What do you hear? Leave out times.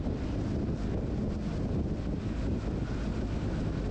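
Wind rushing and buffeting over a helmet-mounted GoPro Hero9's microphone on a moving motorcycle, steady and heavy throughout. Under it runs the BMW R 1250 GS's boxer-twin engine.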